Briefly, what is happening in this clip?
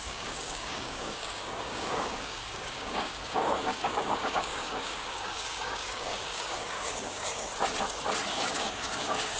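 Water jet from a high-pressure car-washer lance hissing as it blasts a vehicle's tyre, steel wheel rim and wheel arch. The hiss swells and dips as the jet moves over the surfaces.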